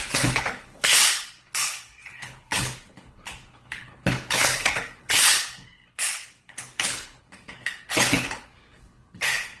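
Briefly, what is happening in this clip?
PTR-91 rifle (HK91/G3 clone) being cycled by hand, over and over: the cocking handle is pulled back and slapped home, so the bolt slams shut with a sharp metallic clack, and the trigger is dry-fired with a click. The new action is still stiff, and this repeated slap-home and dry-fire is done to work it in.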